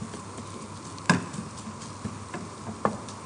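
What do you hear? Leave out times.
A wooden spoon stirring and scraping flour in a small frying pan as it dry-toasts over a gas flame, with irregular taps and scrapes of the spoon against the pan over a steady hiss.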